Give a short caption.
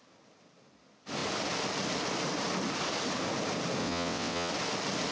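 Sea waves and wind.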